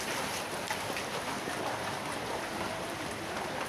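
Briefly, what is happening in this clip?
Steady hiss of rain falling on deep floodwater, with fine scattered patter throughout.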